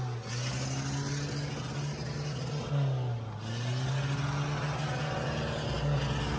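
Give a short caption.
A car engine running at high revs, its pitch dipping and climbing back several times.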